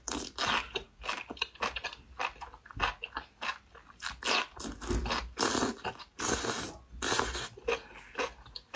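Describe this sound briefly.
Close-miked wet chewing and slurping of enoki mushrooms in spicy chili broth: rapid sticky mouth clicks throughout.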